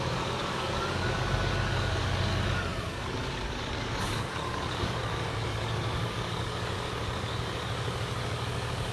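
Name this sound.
truck engine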